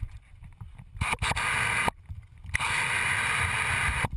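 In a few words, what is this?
hose spray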